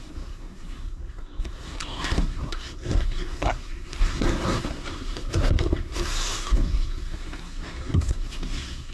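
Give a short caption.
Hand priming lever on a Łada 2105's mechanical fuel pump being worked, a run of light clicks over a low rumble, to prime the carburettor before a cold start.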